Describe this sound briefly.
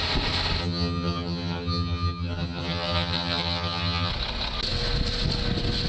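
Site sound from a concrete-pouring demonstration, played back over room loudspeakers: a concrete mixer truck running, with crew voices and machinery tones.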